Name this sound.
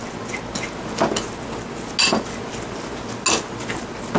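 utensil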